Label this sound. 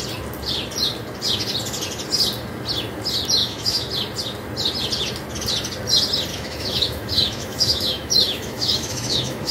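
songbird flock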